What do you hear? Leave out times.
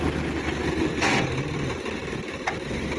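Sonalika DI-50 tractor's diesel engine running steadily at low speed while its hydraulics raise a tipping trolley.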